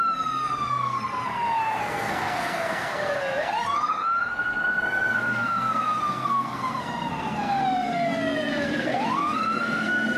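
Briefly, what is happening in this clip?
Fire engine siren wailing on a call.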